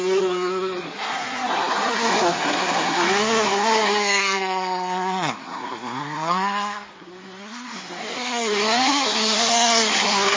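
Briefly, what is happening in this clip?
Volkswagen Polo R WRC's 1.6-litre turbocharged four-cylinder engine revving hard as the car slides through gravel corners, its pitch climbing and falling sharply through gear changes over several passes in a row.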